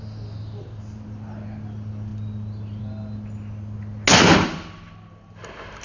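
A single shot from a scoped 7mm-08 bolt-action deer rifle about four seconds in: one sharp crack that dies away within about half a second.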